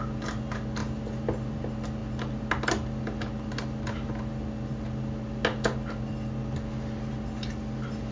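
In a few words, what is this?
screwdriver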